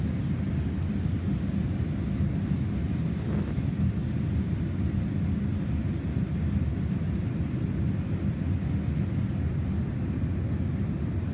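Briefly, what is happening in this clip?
Jet airliner cabin noise shortly after takeoff: a steady low rumble of engines and rushing air, heard through the window seat.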